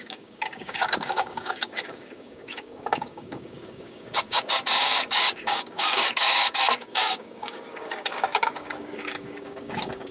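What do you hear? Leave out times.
Cordless drill running in short bursts, drilling and driving screws into pine boards. The later, louder bursts come with a rapid, even clicking.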